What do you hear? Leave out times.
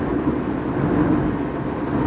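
A car driving at road speed, heard from inside the cabin: steady engine and tyre noise on concrete pavement.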